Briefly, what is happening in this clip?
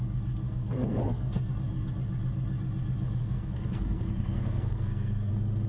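A 2006 Dodge Charger's 5.7-litre Hemi V8 running while the car cruises, a steady low drone heard from inside the cabin.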